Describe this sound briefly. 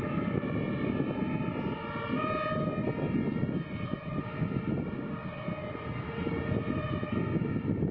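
Two-tone sirens (Martinshorn) of German fire engines on an emergency run, several overlapping with their tones alternating, over a low rumble of wind and traffic.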